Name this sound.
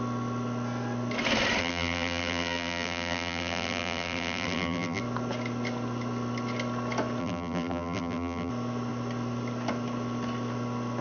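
sewing machine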